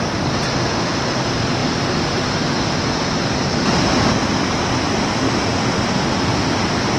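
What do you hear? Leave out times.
Steady rushing of flowing water, like a stream.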